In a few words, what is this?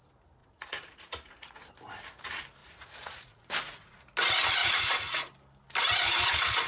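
motorcycle engine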